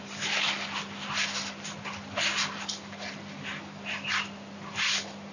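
Paper towels crinkling and rustling as they are scrunched and wiped over a tiled floor, in short bursts every second or so.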